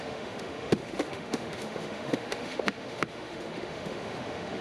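A quick run of about eight sharp clicks and taps over a little more than two seconds, over a steady background rush.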